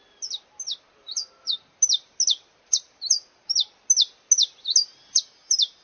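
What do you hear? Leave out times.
Saffron finch singing.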